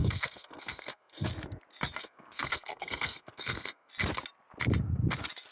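A hand digging tool stabbing and scraping into stony forest soil in quick repeated strokes, about two a second, with an occasional dull thud, as a metal detector target is dug out from about two inches down.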